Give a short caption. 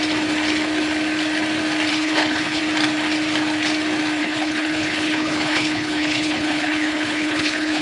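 Electric hand mixer whipping eggs on its low speed as sugar is poured in gradually.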